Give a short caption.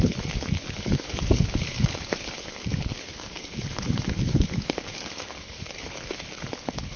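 Rain falling on a surface: a steady hiss with scattered drop ticks.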